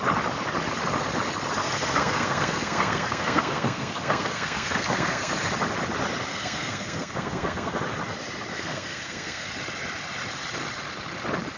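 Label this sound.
wind and waves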